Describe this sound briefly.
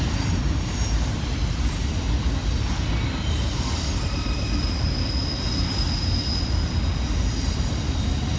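Freight train of autorack cars rolling past, a steady low rumble of wheels on rail.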